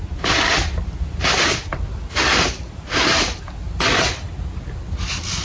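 Desiccant beads shifting inside a clear plastic filter housing as it is rocked in the hands: about six faint swishes, roughly one a second.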